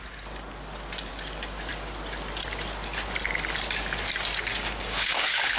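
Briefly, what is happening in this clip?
A woman is seized during a struggle.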